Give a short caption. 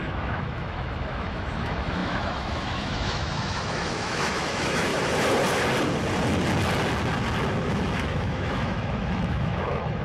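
F/A-18 Hornet's twin General Electric F404 jet engines in afterburner on takeoff.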